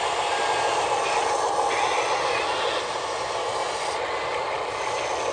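Huina 580 RC excavator's motors and gear drives whirring steadily as the upper body slews round and the arm lifts the bucket; the whir eases a little about two and a half seconds in.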